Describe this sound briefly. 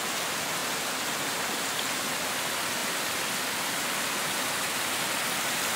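Small mountain creek running over rocks.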